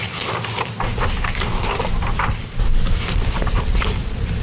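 Paper handled and pages turned close to a microphone: a run of irregular crackles and taps, the sharpest about four seconds in, over a low hum.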